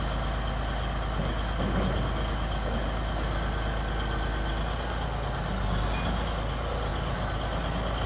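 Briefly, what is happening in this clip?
Heavy six-cylinder Cummins diesel of a 1985 Ford 9000 truck running steadily.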